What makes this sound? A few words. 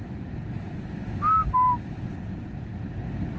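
whistling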